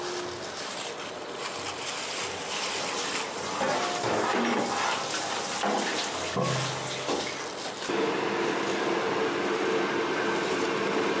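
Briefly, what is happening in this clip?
Kitchen noise: a steady rush like a tap running into a sink.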